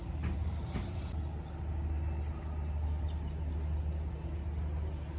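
Steady low rumble with a faint, even hum above it, and a few light clicks about half a second in.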